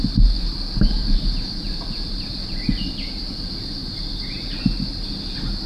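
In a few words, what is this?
rain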